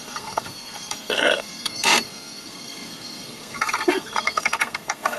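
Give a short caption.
Small steel hook-and-eye latch on a wooden door being worked by hand: scattered light metal clicks and clinks as the hook is lifted out of the screw eye and handled.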